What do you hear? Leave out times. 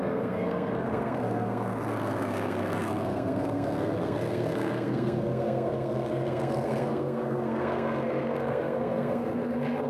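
Unblown (naturally aspirated) flatbottom inboard race boats running flat out, their engines making a loud, steady drone.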